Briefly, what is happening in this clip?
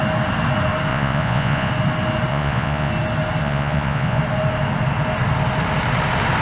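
Embraer E170's GE CF34 turbofan engines running at taxi power, a steady whine over a rush of noise.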